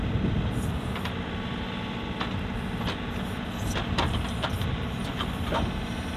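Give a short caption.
John Deere 2038R compact tractor's three-cylinder diesel engine running steadily under hydraulic load while the backhoe's boom and bucket push against the ground to walk the tractor forward.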